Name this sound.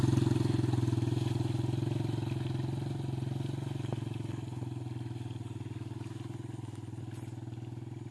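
motorcycle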